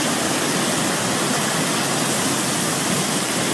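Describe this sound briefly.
Steady rushing of muddy flash-flood water pouring down a dry riverbed channel.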